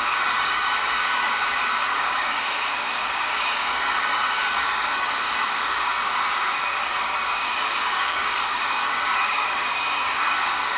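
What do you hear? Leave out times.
Handheld hot-air blower running steadily over freshly screen-printed ink on a T-shirt, drying it. It makes an even rush of air with a faint steady whine.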